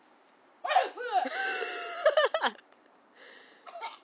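A person's loud whooping yell that rises, holds a steady pitch for about a second and breaks into a few short bursts, the loudest near the end of the yell. A quieter breathy rush follows shortly before the end.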